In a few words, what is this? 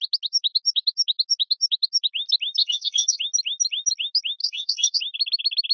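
chirping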